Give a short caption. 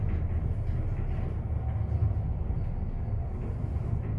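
Fujitec passenger lift car travelling upward, heard from inside the car as a steady low rumble.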